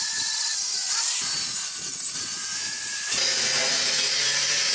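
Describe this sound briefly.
Angle grinder cutting through the rusty steel tube frame of a wheelbarrow, a loud whine that wavers in pitch as the disc is loaded.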